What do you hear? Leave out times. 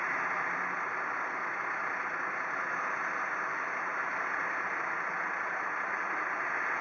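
Several fire engines' diesel engines idling and pulling away, a steady, even noise of heavy vehicles running, with no sirens.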